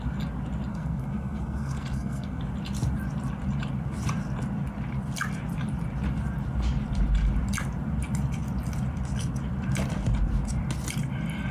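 A person chewing and eating, with plastic forks clicking and scraping against a plastic food container, over a steady low hum.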